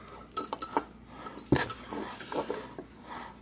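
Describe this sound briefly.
Small metal parts clinking and clicking on a wooden workbench as a steel socket and the knocked-out ratchet nameplate and bushing are handled. A few scattered light clicks.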